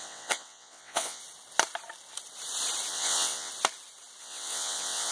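Hand-forged Husqvarna camp axe chopping a bamboo pole: four sharp, unevenly spaced strikes with a couple of fainter taps among them, and a rustling hiss rising and falling between the blows.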